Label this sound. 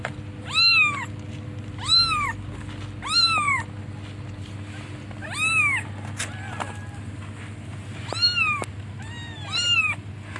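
kitten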